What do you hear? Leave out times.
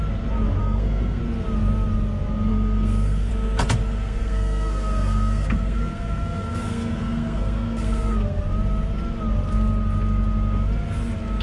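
Volvo EWR150E wheeled excavator's diesel engine running steadily under load.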